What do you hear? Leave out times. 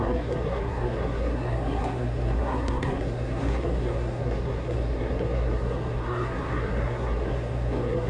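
A steady background hum runs throughout.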